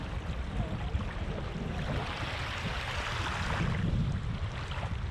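Small waves of a calm sea washing up the sand at the waterline, one wash swelling about halfway through, over a low wind rumble on the microphone.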